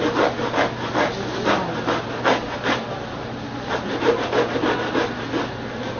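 A long tuna-cutting knife sawing back and forth through a whole bluefin tuna's skin and flesh behind the head, in repeated rasping strokes about two to three a second, with a short pause a little past halfway.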